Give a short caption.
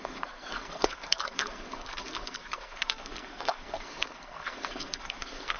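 Water sloshing and swirling in a gold pan while small stones rattle and scrape against it, as a gravel sample is washed down to look for gold.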